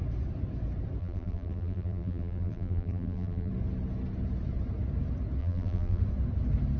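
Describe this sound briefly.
Cabin noise inside a Scania double-decker coach driving at speed: a steady low rumble of engine and road, the engine's tone drifting slightly.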